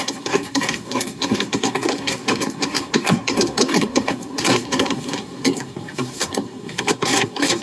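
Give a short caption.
Hand ratchet clicking in runs of quick ticks as the 10 mm bolts holding the factory radio are loosened, with metal tools tapping and rattling against the dash.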